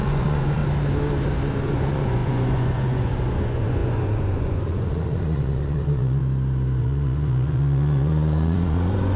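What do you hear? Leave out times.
Honda CB1000R's inline-four engine under way, its pitch rising and falling smoothly as the throttle is rolled on and off.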